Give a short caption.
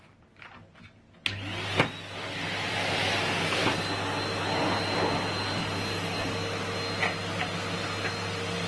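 Clicks and knocks of a metal extension wand and plastic floor tool being fitted and handled.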